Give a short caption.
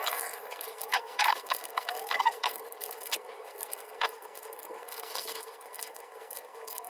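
YJ MGC 5x5 speed cube being turned by hand: its plastic layers clicking and scraping as they turn.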